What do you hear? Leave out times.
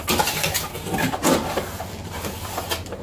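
Cardboard box being opened by hand: the lid and flaps rustle and scrape, with a string of knocks and clicks.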